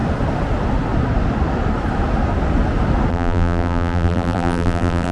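Steady road traffic noise: motor vehicles running along a busy city road, an even low rumble with no single event standing out.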